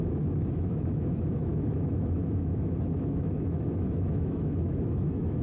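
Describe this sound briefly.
Steady low cabin roar inside an Airbus A320-216 airliner: its CFM56 jet engines and the airflow past the fuselage, heard from a window seat.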